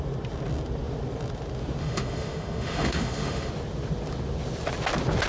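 Low steady rumble inside a stopped vintage car, with a couple of sharp clicks partway through and a quick run of knocks and clicks near the end.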